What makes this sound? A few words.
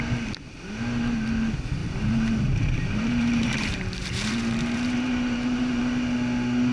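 jet ski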